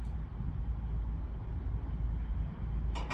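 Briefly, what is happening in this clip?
Scattered sharp metal clanks and clicks from hands-on work at the rear of a steel car-hauler trailer, over a steady low rumble.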